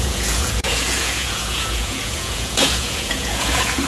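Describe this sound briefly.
Catfish pieces frying in oil in a wok with a steady sizzle, while a metal spatula stirs and turns them, knocking against the wok a few times.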